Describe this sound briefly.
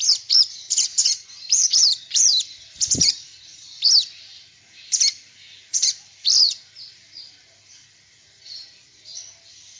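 Sogon songbird singing: rapid high chirps and trills in bursts.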